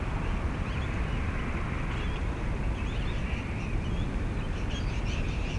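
Outdoor ambience in a park: a steady low rumble with birds chirping throughout, and one sharp click near the end as the grounded drone is handled.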